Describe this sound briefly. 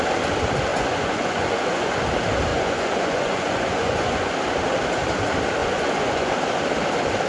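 A steady, even rushing noise with no breaks or separate sounds in it.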